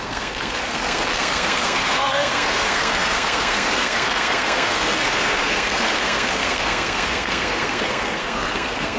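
Audience applauding, swelling over a few seconds and then dying away, with a short shout about two and a half seconds in.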